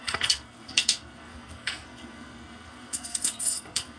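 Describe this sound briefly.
Kitchen utensils and dishes clinking.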